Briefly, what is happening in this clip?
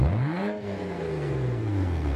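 BMW engine revved through a REBS Pico aftermarket variable exhaust: five blips of the throttle, each rising sharply in pitch and falling back slowly.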